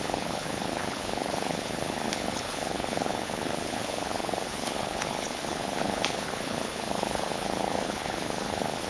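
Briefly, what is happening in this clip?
Burmese kitten purring steadily as it is stroked and scratched under the chin: a continuous, rhythmic purr.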